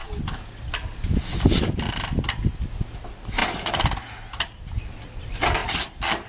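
Chopper motorcycle being kick-started: a series of irregular metallic clanks and clicks from the kick-start pedal and its gear as the engine is kicked through, without the engine firing.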